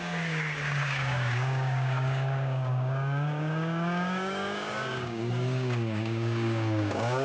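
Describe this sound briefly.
Rally car engines revving hard and dropping back again and again through gear changes and lifts as several historic rally cars pass one after another, among them a SEAT Ibiza GTi 16v and a Renault 5 Turbo.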